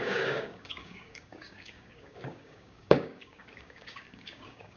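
A short rustling burst as cotton candy is pulled from a plastic tub, then a single sharp knock about three seconds in, with faint wet clicks from eating and handling sticky food around it.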